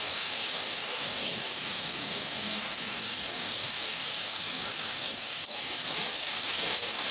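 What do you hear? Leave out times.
Food sizzling steadily as it fries in a steel wok.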